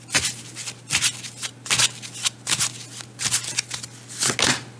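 A deck of astrology oracle cards shuffled by hand: short soft slaps and rustles about every three-quarters of a second, the loudest near the end.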